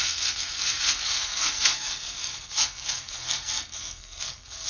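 Chalk Couture adhesive silkscreen transfer being peeled off a chalkboard, a crinkly crackling with a few sharper snaps that thins out near the end.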